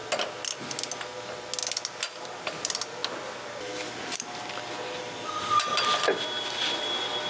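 Torque wrench ratchet clicking in short runs as the handle is swung back between pulls, tightening flywheel bolts to their final torque.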